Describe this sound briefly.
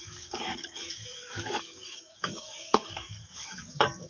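Ladle stirring a thick spice paste in a large metal wok, scraping and knocking against the pan.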